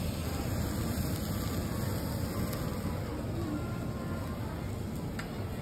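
Steady sizzling hiss of meat cooking on a yakiniku table grill, with a couple of light clicks of tongs or dishes near the end.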